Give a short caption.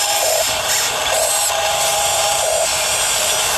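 Small electric drive motors and gearboxes of a toy RC bulldozer and excavator whining as they work, starting and stopping in short runs.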